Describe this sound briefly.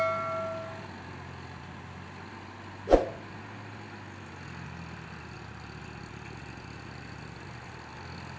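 Sonalika DI 740 III tractor's diesel engine running steadily at a distance as it works a rotavator through a flooded paddy field.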